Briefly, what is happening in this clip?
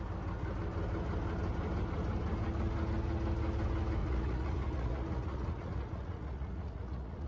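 International McCormick 523 tractor engine idling steadily.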